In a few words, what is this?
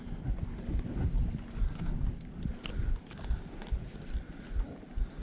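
wind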